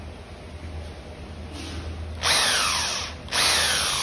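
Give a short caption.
Variable-speed electric hand drill boring with a twist bit into a broken stem screw lodged in a brass tuba valve piston, to drill it out.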